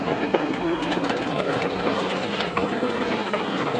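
Inside a Subaru Impreza 2.5RS rally car on a gravel road: its flat-four engine runs steadily under constant tyre and road noise, with many sharp ticks of stones and rattles against the car. The steady engine tone drops away about two and a half seconds in.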